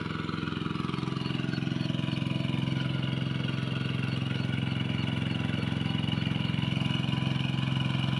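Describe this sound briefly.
Kubota single-cylinder diesel engine of a Quick two-wheel hand tractor running steadily under load while it plows a flooded rice paddy with cage wheels.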